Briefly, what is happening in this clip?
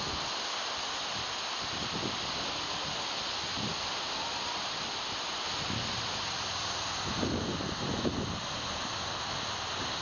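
Steady roar of a 55-metre waterfall, water crashing down a rock face, an even rushing noise with no let-up.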